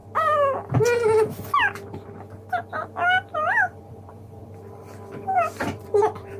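A toddler's high-pitched wordless squeals and babbling: a series of short calls that slide up and down in pitch, with a quiet gap in the middle and two more calls near the end.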